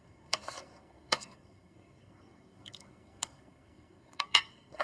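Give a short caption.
Light clinks and taps of a bowl and utensils at an electric rice cooker, about a dozen short, scattered knocks.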